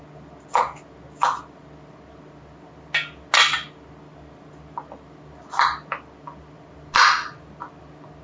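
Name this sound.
knife chopping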